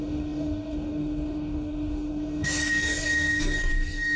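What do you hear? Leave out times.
Southeastern Class 395 high-speed train at a station stop, its steady electrical hum running.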